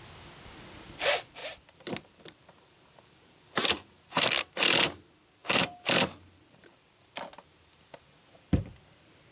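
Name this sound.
cordless driver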